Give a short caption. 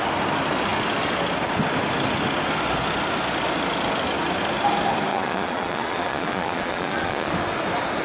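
Steady city road traffic noise from passing cars and trucks.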